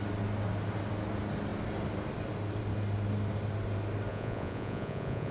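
Outdoor propane burner running under a wide pan of heating frying oil: a steady low hum over an even hiss.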